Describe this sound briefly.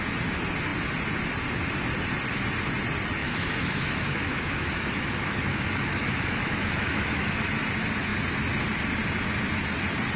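Forklift running steadily with its hydraulics working as it turns a molten-aluminium transfer ladle, over steady factory machine noise.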